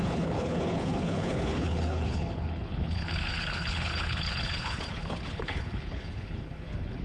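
Chairlift terminal machinery humming steadily, fading as the chair rides out of the station onto the lift line. A hissing rush starts about two and a half seconds in and lasts about two seconds.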